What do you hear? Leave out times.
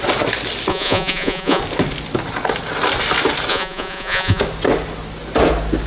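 Cellophane shrink-wrap crinkling and crackling as it is stripped off a box of sports cards and the box is handled.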